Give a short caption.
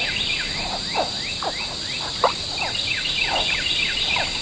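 Swamp chorus: a steady, high insect trilling throughout.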